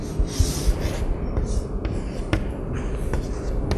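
Chalk scraping on a blackboard as lines are drawn, in several faint hissy strokes, followed by a few short clicks of the chalk against the board.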